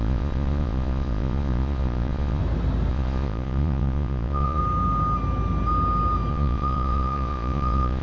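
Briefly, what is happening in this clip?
Heavy rotator tow truck's diesel engine running steadily at working speed while its boom holds a loaded shipping container in the air.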